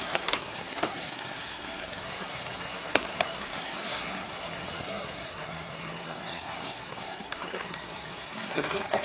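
Shallow lake water lapping and sloshing softly around a small child floating and kicking in arm floaties, with a few small sharp splashes or ticks. A low steady hum runs underneath.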